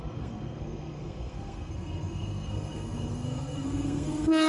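Transperth A-series electric train arriving at a platform: a low rumble that grows louder with a rising whine, then a sudden loud horn blast near the end.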